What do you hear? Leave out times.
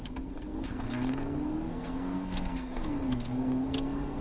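BMW 1 Series engine accelerating hard, heard from inside the cabin.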